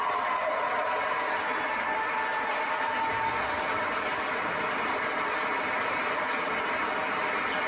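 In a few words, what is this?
applause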